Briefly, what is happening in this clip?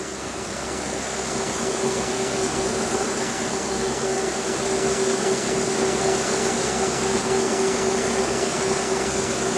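Electric radiator cooling fan of a New Routemaster hybrid double-decker bus running steadily: a rush of air with a constant hum.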